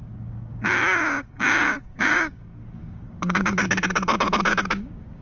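Mallard duck call blown close by: three loud, drawn-out hen quacks about a second in, then a fast run of short clipped notes lasting about a second and a half, a feed-call chatter to draw in mallards.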